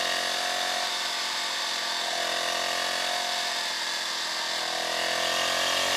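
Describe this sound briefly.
Onboard sound of a sport motorcycle at speed on a race track: the engine's pitch climbing and dropping with throttle and gear changes under heavy wind rush.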